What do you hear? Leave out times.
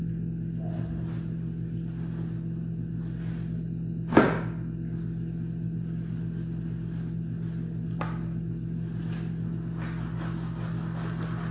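A knife chopping through raw meat onto a wooden board.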